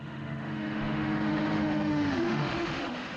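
A diesel bus engine running as the bus drives up to a stop, getting louder as it approaches. The engine note drops and settles about two and a half seconds in as the bus slows and halts.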